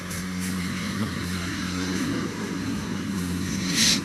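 Steady drone of a large number of honeybees buzzing in the air around the open hive, with a brief spray-bottle hiss near the end.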